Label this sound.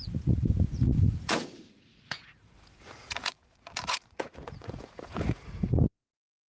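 rifle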